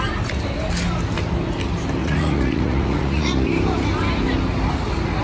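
Indistinct voices of a group chattering, over the steady hum of a vehicle engine and a low outdoor rumble.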